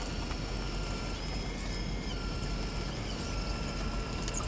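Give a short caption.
Electric drive of a 1/12-scale RC Caterpillar 973B track loader whining as the model crawls over loose soil.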